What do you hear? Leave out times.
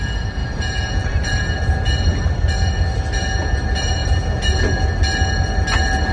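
Diesel locomotive rumbling at low speed as it rolls by.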